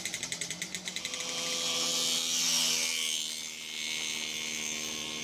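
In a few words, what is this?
moped engine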